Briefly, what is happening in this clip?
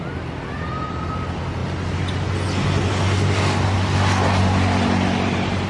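A motor vehicle's engine running nearby.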